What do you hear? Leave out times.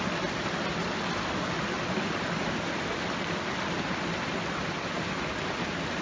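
Setrock Creek Falls cascading down a rock face into a shallow rocky creek.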